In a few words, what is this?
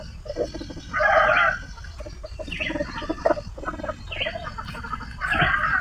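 chicken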